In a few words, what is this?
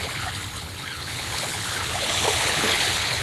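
water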